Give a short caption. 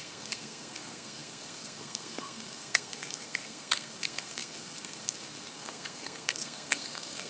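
A cat licking and chewing soft canned bonito-and-tuna wet food from a plate.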